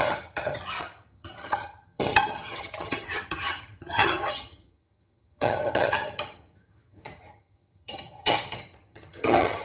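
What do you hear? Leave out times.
A metal spoon scraping and clinking against a steel pressure cooker and pan as fried masala is scraped in and stirred into boiled black chickpeas.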